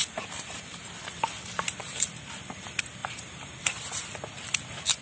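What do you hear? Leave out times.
Stone pestle (ulekan) knocking and grinding in a stone mortar (cobek) as sambal for rujak is pounded.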